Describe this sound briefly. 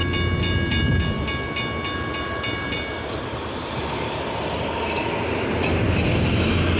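Freight tank cars rolling past with wheels clacking over rail joints. After a cut, a level-crossing bell rings in a steady, regular pulse while a CN freight train led by SD70M-2 diesel locomotives approaches.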